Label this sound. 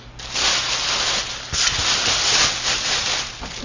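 handling noise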